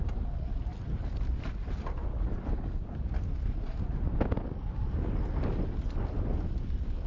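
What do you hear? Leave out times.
Wind buffeting a GoPro microphone as a Santa Cruz Bronson mountain bike is ridden along a dirt trail, with rattles and knocks from the bike over rough ground.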